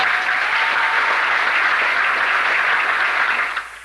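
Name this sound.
applause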